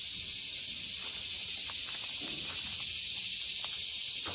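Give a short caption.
A steady, high-pitched insect chorus.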